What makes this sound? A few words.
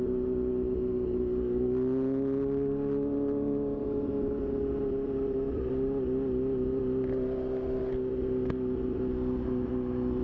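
motorcycle engine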